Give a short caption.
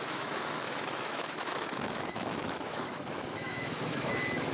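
Motorbike running along a street, heard from the pillion seat, with wind rushing over the microphone.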